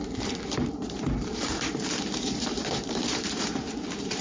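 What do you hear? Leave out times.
Clear plastic shrink-wrap being peeled and crumpled off a cardboard box: on-and-off crinkling and tearing with scattered sharp crackles, plus a few louder clicks and knocks as the box is handled.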